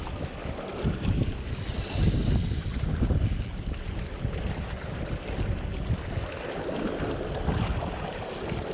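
Wind buffeting the microphone in uneven gusts, with sea water washing among shoreline rocks and a brief hiss about one and a half seconds in.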